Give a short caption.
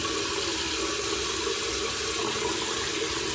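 Bathroom tap running steadily into a sink while a clay face mask is rinsed off by hand.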